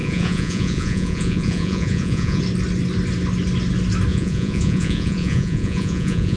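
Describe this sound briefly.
Steady background hum with a constant low tone and an even, trickling hiss.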